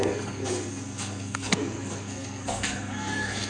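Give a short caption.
Footsteps and knocks as a metal yard gate is passed through and shut, heard as scattered clicks and thumps over a steady low hum and a faint steady high whine.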